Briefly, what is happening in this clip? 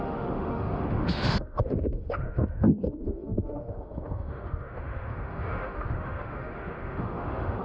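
Water and wind rushing steadily on a GoPro Hero 7 Black's built-in microphone in the surf.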